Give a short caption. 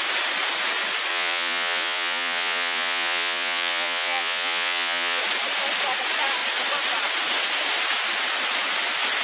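Steady rush of a waterfall and water cascading over rocks, a constant hiss-like roar without pauses.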